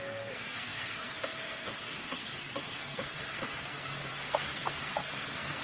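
Band sawmill running, its vertical blade cutting lengthwise through a log: a steady rushing noise with scattered short clicks, a low hum coming in about three and a half seconds in and one sharper knock shortly after.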